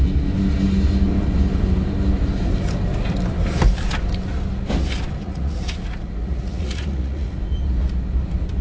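Tank cars of a freight train rolling past at slow speed: a steady low rumble, with a run of sharp clacks from the wheels partway through.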